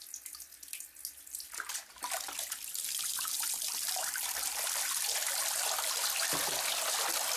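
Kitchen tap running into a steel sink while dishes are washed under it, with small clinks of steel plates. The water is faint at first, gets much louder about one and a half seconds in, and cuts off suddenly near the end.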